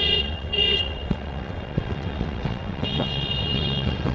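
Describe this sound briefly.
Street traffic with vehicle horns honking.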